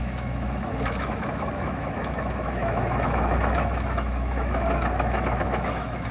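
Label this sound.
excavator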